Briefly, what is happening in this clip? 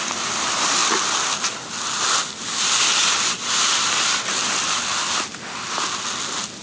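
Rustling, scuffing noise right at the microphone, coming in uneven stretches, from the cat's fur and face pressing against the phone.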